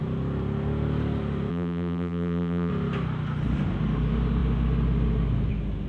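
Small pickup truck's engine running, louder and lower from about four seconds in as it pulls away, then fading near the end. A single sharp knock about three seconds in.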